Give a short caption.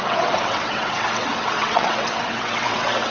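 Steady sound of running, trickling water in a polar bear enclosure's pool.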